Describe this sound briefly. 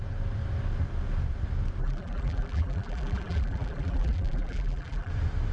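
Diesel engine of a heavy earthmoving machine running loud and steady as it pushes through a stockpile, its pitch rising and falling a little with the load, with some wind on the microphone.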